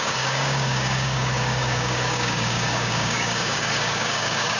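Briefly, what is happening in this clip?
A log truck's diesel engine running on the road, over a steady wash of road noise. The engine note falls and rises a few times as the revs change.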